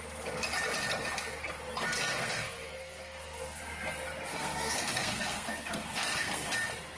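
Diesel engine of a Bobcat T300 compact track loader running steadily.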